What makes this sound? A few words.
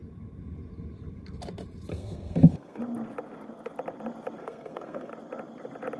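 stylus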